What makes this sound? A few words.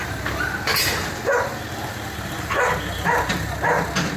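dog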